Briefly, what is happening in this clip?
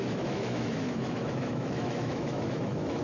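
Tuned small-capacity drag-race motorcycle engines revving hard, their pitch rising and falling over and over, more than one bike running at once.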